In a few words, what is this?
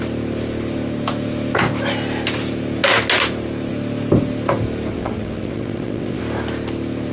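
hammering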